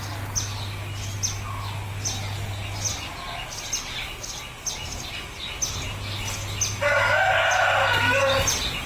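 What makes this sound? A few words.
rooster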